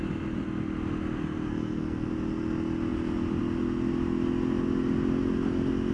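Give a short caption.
Ducati 848 EVO's L-twin engine running steadily at cruising speed, heard from the rider's seat, with a rough rushing noise underneath.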